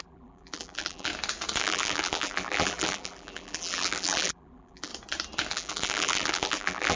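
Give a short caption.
Thin protective plastic film crinkling and crackling as it is peeled off a PC case's glass panels, in four stretches broken by brief silences.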